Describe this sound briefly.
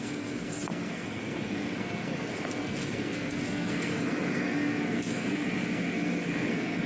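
Automatic tunnel car wash running: a steady mechanical hum of motors and spinning cloth brushes with hissing water spray, heard through a viewing window. A few sharp clicks sound over it.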